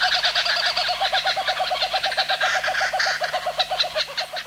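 Laughing kookaburra calling: a fast, even run of repeated hooting notes that stops just before the end.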